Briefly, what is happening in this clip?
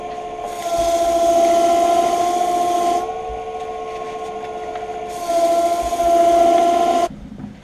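Knocks and clicks as a walnut bowl is fitted onto a jam chuck on a wood lathe.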